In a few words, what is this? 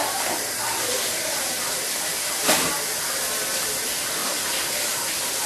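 voice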